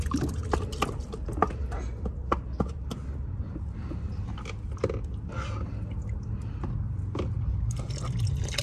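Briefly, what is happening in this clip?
Water dripping and splashing with irregular clicks and knocks of plastic toys and scoops in a plastic water sensory bin as small children play in it, over a low steady rumble.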